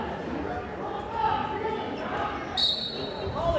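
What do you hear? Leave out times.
Voices of spectators talking in a gymnasium.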